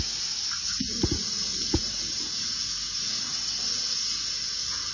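Shower water running steadily, heard as a hiss through a phone recording made in a bathroom, with a few low knocks in the first two seconds.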